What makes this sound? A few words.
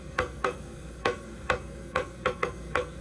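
clicks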